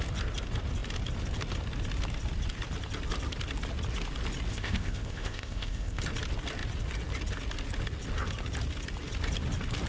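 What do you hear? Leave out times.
Wind buffeting the bike-mounted camera's microphone as a steady low rumble, with the electric mountain bike clattering and knocking over rocks and ruts in quick, irregular hits.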